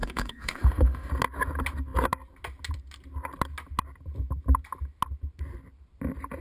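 Paintball markers firing: a fast, irregular string of sharp pops and cracks, some close and loud, over a low rumble of handling noise.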